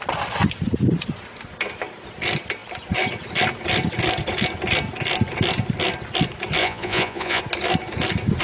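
Ratchet wrench clicking in a quick, regular run, about three clicks a second, as it is worked back and forth on a brake caliper bolt; a few knocks of handling the caliper come before the clicking starts, about one and a half seconds in.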